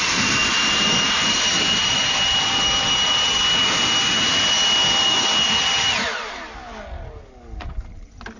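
DeWalt FlexVolt cordless blower running at full speed, a steady high whine over a rush of air, blasting packed sawdust out of a bandsaw mill's blade housing. About six seconds in the trigger is released and the fan spins down, its whine falling away.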